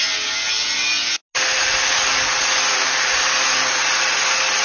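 A knife blade scraping into hard ironwood for about a second and a half. Then, after an abrupt break, a handheld electric angle grinder runs steadily with a high whine. Near the end it is switched off and its pitch falls as it spins down.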